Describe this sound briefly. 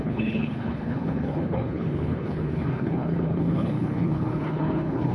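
Indistinct voices of several people talking in the background over a steady low rumble.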